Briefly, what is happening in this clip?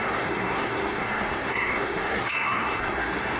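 Crickets chirping steadily.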